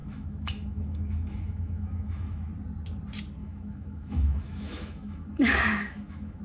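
A small Miniso Blissful Bouquet perfume bottle handled with a few light clicks, then its spray pump pressed once with a short hiss about four and a half seconds in. About a second later comes a loud breath with a brief voiced onset, the loudest sound.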